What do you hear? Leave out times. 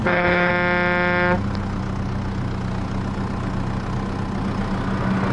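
Truck engine running steadily.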